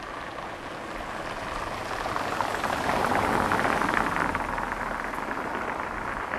Sound effects > Vehicles
Car driving downhill on marble paved road
A car can be heard driving downhill on a marble-paved road. The resulting sound is distinct from that of an asphalt-paved road, as one can clearly hear clearly the "cobblestone" effect of the marble surfaces.
marble, vehicle, driving, paved, road, car